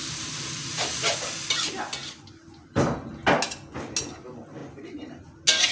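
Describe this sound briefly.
Water spinach sizzling as it is stir-fried in a metal wok, with a metal spatula scraping and knocking against the pan.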